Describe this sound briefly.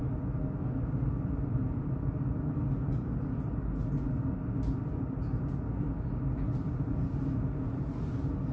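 Steady low hum of a running ceiling fan.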